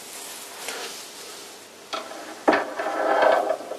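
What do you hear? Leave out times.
Steel lathe cross-slide feed screw being slid into the cross slide, metal on metal.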